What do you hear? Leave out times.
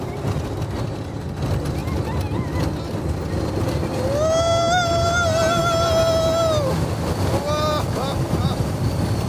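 A Test Track ride vehicle speeding round the outdoor high-speed loop, with a steady rush of wind and rumble on the microphone.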